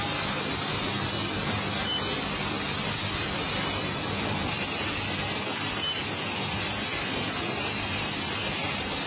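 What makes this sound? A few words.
background hiss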